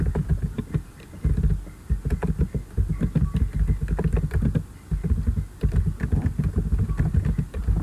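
Typing on a computer keyboard: quick runs of keystrokes with brief pauses between words.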